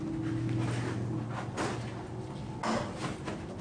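Two sharp knocks about a second apart near the end, over a low steady hum in a small room.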